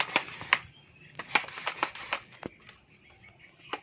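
Irregular light clicks and taps, with one sharper knock a little past halfway, as of objects being handled.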